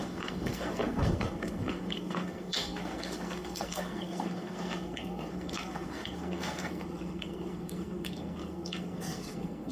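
A person chewing a mouthful of crunchy tortilla-chip nachos with avocado, close to the microphone. Irregular crisp crunches come throughout, with one louder crunch about two and a half seconds in, over a steady low hum.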